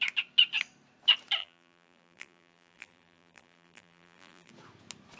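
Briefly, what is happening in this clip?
Bird-like chirping: quick runs of short, high squeaky notes in several bursts with pauses between.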